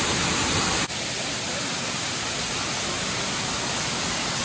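Steady rush of a small jungle stream running over rocks, a hiss of flowing water, broken once by a brief click about a second in.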